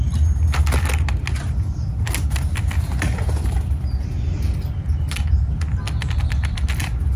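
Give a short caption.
Irregular quick clicks and taps of a Steller's jay picking through peanuts in the shell in a glass bowl, shells knocking against each other and the glass, over a steady low hum.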